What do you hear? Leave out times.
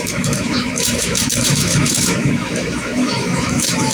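Plastic speed cube being turned fast by hand: rapid runs of clicking and clacking layer turns, thinning out briefly now and then.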